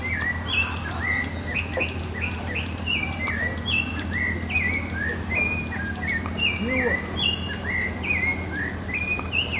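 Several birds calling in the forest canopy: a continuous run of short, high chirped notes, several a second and overlapping, over a steady low hum.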